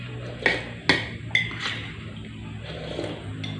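Metal spoons clinking and scraping against plates as two people eat, with about four sharp clinks in the first two seconds and another near the end.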